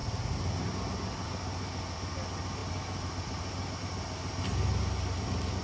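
Off-road 4x4's engine running with a low, pulsing rumble, revved up twice in the last couple of seconds.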